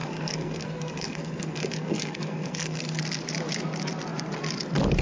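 Plastic speedcube layers turned rapidly by hand, a quick run of soft clicks through the solve. Near the end comes a loud thump as the solve finishes: the puzzle is set down and the stack timer slapped.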